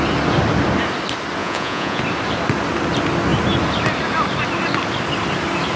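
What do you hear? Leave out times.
Steady outdoor background noise with faint distant voices and a few sharp knocks.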